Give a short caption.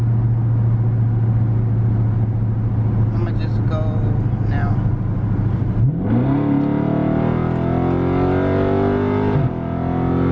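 Dodge Charger Scat Pack's 392 (6.4-litre) HEMI V8 heard from inside the cabin. It cruises steadily.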